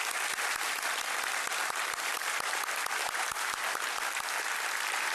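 Audience applauding, with one nearby pair of hands clapping steadily about five times a second above the crowd's applause until near the end.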